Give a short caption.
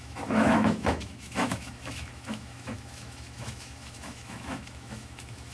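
Handling noise as gloved hands work wet furnace mortar over a wire-wound iron barrel and move it about on a wooden tabletop.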